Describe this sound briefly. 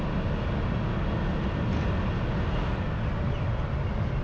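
Motorbike on the move: a steady low rush of wind and road noise with the engine running underneath.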